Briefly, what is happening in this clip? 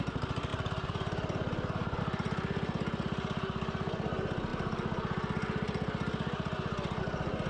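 Small engine of a John Deere garden tractor idling.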